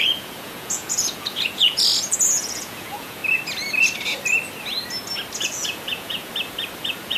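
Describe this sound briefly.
Songbirds chirping and singing throughout, in short chirps and quick trills with brief pauses, over a faint steady hiss.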